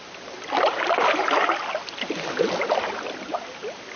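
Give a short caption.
Kayak paddles dipping into and pulling through calm river water, with splashing and dripping.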